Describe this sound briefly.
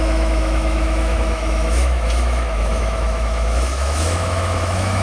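Heavy excavator diesel engines running under working load.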